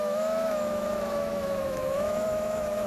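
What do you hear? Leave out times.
FPV quadcopter's electric motors and propellers whining, heard from the camera on board, the pitch rising and falling constantly with the throttle.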